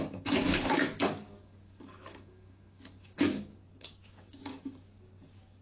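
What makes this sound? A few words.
sewing machine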